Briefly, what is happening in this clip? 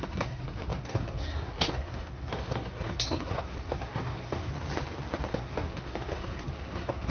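Irregular wet clicks, pops and drips as a hot, soaked cloth poultice is squeezed and wrung out over a steel cup, over a steady low hum.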